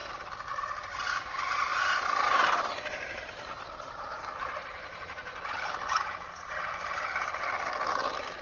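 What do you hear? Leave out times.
A 3D-printed RC car's 4370 kV brushless motor whining, with tyre noise on asphalt.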